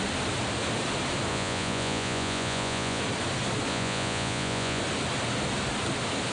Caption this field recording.
Another recording of a water wheel. This time the wheel is inside the building. soundmap d - social ambiences, water sounds and topographic feld recordings